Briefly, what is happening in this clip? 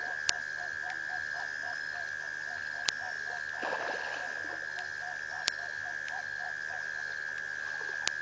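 Night frog chorus: rows of rapid pulsing croaks over a steady high-pitched hum.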